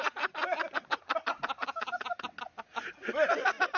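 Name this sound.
laughter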